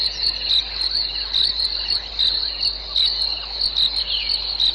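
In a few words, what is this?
insects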